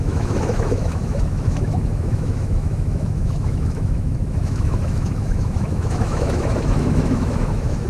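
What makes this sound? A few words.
wind and waves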